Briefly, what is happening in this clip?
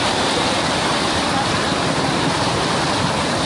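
Steady rush of flowing water, an even noise that holds level throughout.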